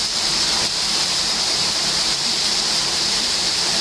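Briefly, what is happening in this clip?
Steady rainfall, an even, unbroken hiss.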